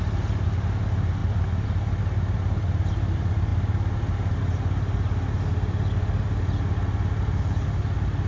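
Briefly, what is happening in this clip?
2010 Lexus RX350's 3.5-litre V6 idling steadily, heard at the exhaust as a low, even hum.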